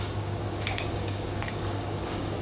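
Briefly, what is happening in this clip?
Dishes and a serving spoon clinking a few times, spread through, as couscous is served, over a loud steady low hum.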